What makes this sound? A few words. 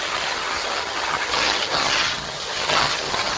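skis on snow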